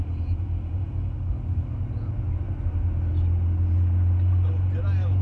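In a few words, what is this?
vehicle interior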